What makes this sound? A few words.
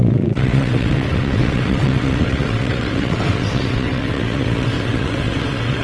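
motor scooter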